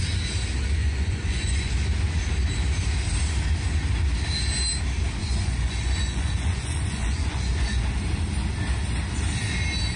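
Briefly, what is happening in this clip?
Two long freight trains rolling past at once: a steady, loud rumble of railcar wheels on the rails, with faint high wheel squeal now and then.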